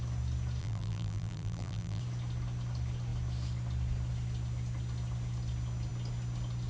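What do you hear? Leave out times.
A steady low hum, with faint scratching of an alcohol marker's felt tip over paper as a rose is coloured and blended.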